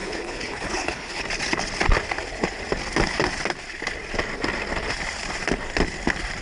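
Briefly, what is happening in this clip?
Alpine slide sled running down its concrete trough: a steady rumble and scrape of the sled on the track, with frequent sharp knocks and rattles as it bumps along.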